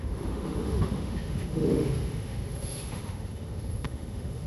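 A motor scooter rides past close by, its engine swelling loudest about two seconds in. A short sharp knock comes about a second in and another near the end.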